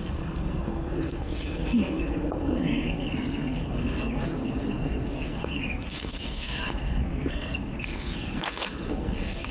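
A steady, high-pitched insect call holding one unbroken tone, over soft footsteps and rustling through tall grass that grow louder about six seconds in, with a short brush of leaves near nine seconds.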